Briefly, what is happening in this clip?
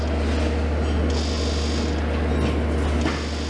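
Electric hydraulic pump unit driving a post-tensioning jack, running with a steady low hum.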